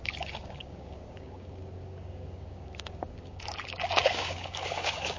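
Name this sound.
fish splash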